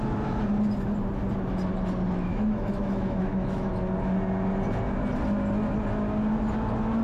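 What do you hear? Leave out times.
Renault Clio Sport rally car's four-cylinder engine running hard at high revs, heard from inside the cabin.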